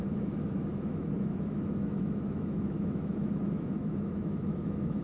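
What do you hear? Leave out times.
Cabin noise inside an Embraer ERJ-145 regional jet on approach: the steady drone of its two rear-mounted turbofans and the airflow, with a constant hum.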